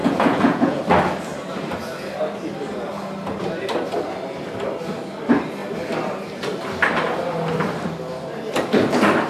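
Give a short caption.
Foosball rally on a Rosengart table: sharp clacks of the ball striking the plastic men and table walls, and rods knocking against the bumpers.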